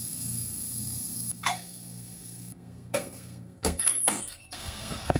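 Handling clicks and knocks, then a metal door lever pressed and the door pushed open with a short high squeak about three and a half seconds in, over a steady low hum.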